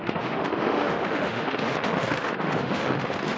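Wind buffeting the microphone, a steady rushing noise that rises and falls slightly.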